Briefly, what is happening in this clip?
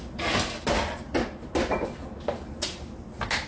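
A kitchen drawer being opened and rummaged through: a series of separate knocks and clatters.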